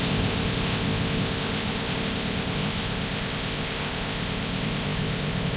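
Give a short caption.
Steady hiss with a low electrical hum and no scene sound: the noise floor of a silent film transfer.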